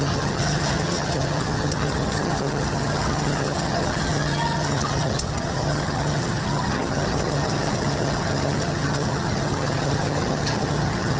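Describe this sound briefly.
Scallops in their shells sizzling on a charcoal grill over a constant low hum, with a few sharp clicks from the metal tongs.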